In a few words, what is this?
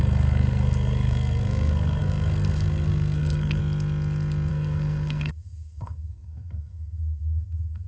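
coffee machine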